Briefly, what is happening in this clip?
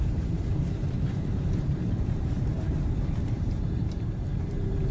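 Inside the cabin of a Boeing 747 landing: a loud, steady low rumble of the engines and rushing air.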